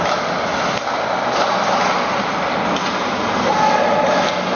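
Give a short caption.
Ice hockey game play in a rink: skates scraping the ice and sharp stick-and-puck clacks over a steady low hum.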